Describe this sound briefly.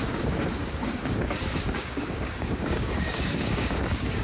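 Passenger train rolling along, heard from aboard: a steady rumble of wheels on rail with irregular clicks and clacks over the track.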